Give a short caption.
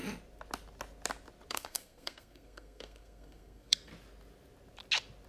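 Scattered light clicks and taps from a budgerigar moving about on a wooden floor right next to the camera.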